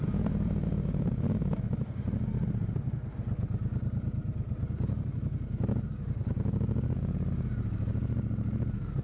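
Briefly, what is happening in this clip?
Triumph Scrambler 1200 XC's 1200 cc parallel-twin engine, heard from the rider's seat.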